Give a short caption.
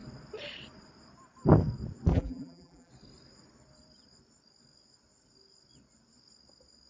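Steady, high, pulsing cricket-like chirping throughout.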